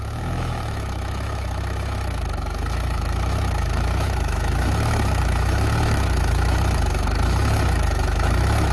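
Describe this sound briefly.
Swaraj 843 tractor's diesel engine running, growing gradually louder.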